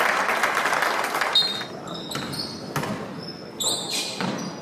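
Basketball game sounds echoing in a gym: a basketball bouncing on the hardwood court, short high sneaker squeaks and voices. The noise is loudest and densest in the first second and a half.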